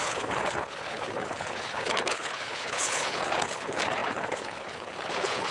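Wind buffeting the microphone on a fast-moving motorboat, over the steady noise of the outboard motor and rushing water of the wake.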